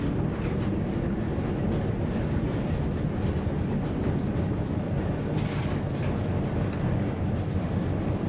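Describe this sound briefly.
Vintage Amsterdam tram no. 465 running along the track, heard from inside its wooden saloon.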